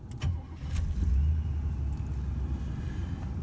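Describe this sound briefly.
1985 Oldsmobile Delta 88 cold start after months of sitting.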